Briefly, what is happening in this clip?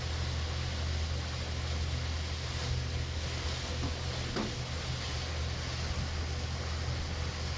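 Boat engine running at a steady cruising speed, a constant low hum, with wind and water rushing past the hull.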